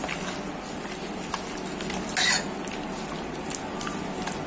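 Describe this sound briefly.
Hand mixing needle fish in a thick masala batter in a stainless steel bowl, with three sharp metallic clinks against the bowl, the last the loudest.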